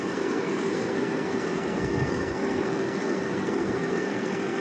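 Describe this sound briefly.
Steady mechanical hum with a constant pitched drone and an even hiss, unchanging throughout.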